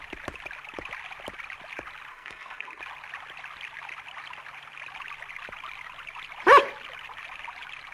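A dog gives one short, loud bark about seven seconds in, over a steady rush of flowing water.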